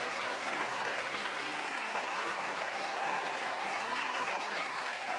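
Audience applauding, with a few cheering voices. A held note from the band dies away in the first second.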